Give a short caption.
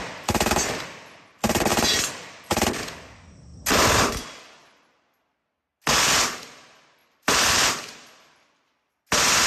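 MG-42-pattern belt-fed machine gun firing at its very high rate: about ten short bursts with pauses between them.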